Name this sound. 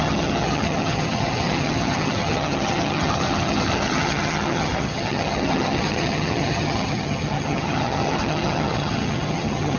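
ocean waves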